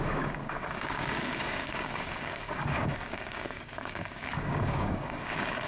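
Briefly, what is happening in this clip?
Green pasted gym chalk blocks being crushed: a dense run of dry crunching and crackling.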